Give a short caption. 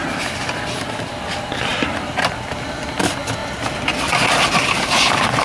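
Light clicks and rustling of carded die-cast toy cars in plastic blister packs being handled.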